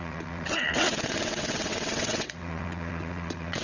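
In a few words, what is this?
impact wrench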